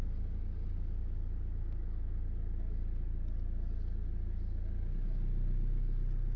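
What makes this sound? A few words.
vehicle engine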